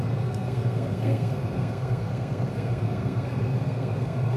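Steady low machine hum, like a motor running, with a faint click about half a second in; it stops abruptly near the end.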